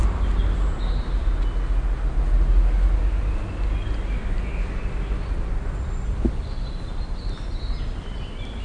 stereofeldaufnahmen im mai 08 - mittags
project: klang raum garten/ sound in public spaces - outdoor nearfield recordings